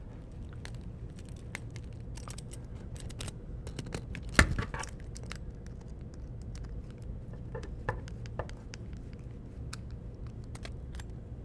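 Scattered small clicks and scrapes of a hand screwdriver turning the bolts that fasten metal bed clips to a clear 3D-printer bed plate, with one sharper click a little under four and a half seconds in.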